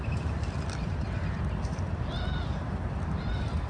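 Two faint, short bird calls, about two and a half and three and a half seconds in, over a steady low rumble.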